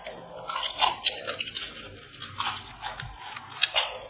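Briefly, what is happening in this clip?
People eating chicken biryani with their hands: close-up chewing and biting, irregular mouth smacks and short crunches with no steady rhythm.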